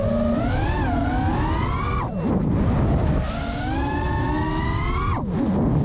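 FPV quadcopter's brushless motors and propellers whining, heard from the onboard GoPro, the pitch rising and falling with the throttle. About two and a quarter seconds in, and again about five and a half seconds in, the pitch drops steeply and climbs back as the throttle is cut and punched again.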